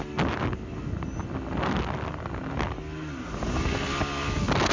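Speedboat engine running at high speed, its note dipping and climbing back about halfway through, with wind buffeting the microphone.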